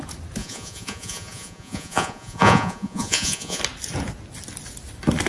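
Moss rustling and tearing as it is pulled apart and bundled by hand onto a wreath frame, with a few sharper crackles in the middle.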